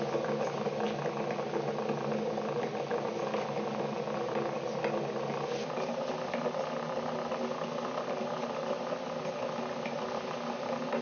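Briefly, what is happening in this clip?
Glowing-hot metal ball sizzling and crackling against the material it rests on, with scattered small pops and a steady hum underneath.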